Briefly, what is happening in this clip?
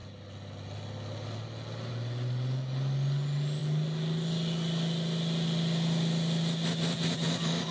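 Diesel pro stock pulling tractor running flat out under load on a pull.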